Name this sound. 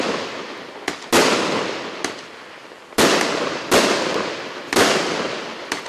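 firework cake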